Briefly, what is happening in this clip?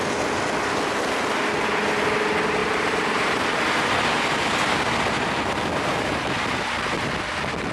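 Lamborghini Huracán's V10 engine running as the car drives along at steady speed.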